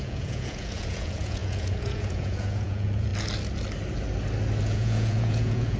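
Low, steady motor-vehicle engine rumble with a held hum, growing louder over the last couple of seconds, with a brief click or two about three seconds in.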